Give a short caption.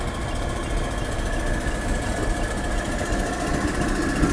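A homemade steam motorcycle's small steam engine running steadily under way: a rapid mechanical chuffing with hissing steam.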